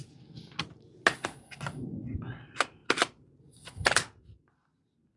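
Irregular sharp clicks and knocks of a cordless jigsaw being handled as its saw blade is seated in the clamp, a few in quick pairs. It cuts off to silence about four and a half seconds in.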